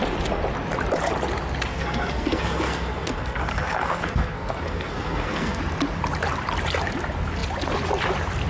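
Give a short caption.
Kayak paddle strokes.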